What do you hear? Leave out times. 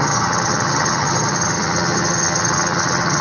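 Caterpillar 3304 DI, a four-cylinder direct-injection diesel, running steadily on a generator set.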